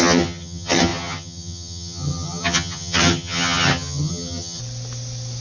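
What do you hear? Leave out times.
Plastic bumper push-pin clips being twisted and pried out with a small flat screwdriver and a pin remover: several short, loud scraping snaps.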